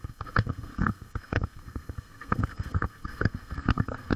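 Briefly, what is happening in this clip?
Walking sounds on a concrete sidewalk: irregular sharp clicks and knocks, a few of them much louder than the rest, with a faint steady hiss beneath.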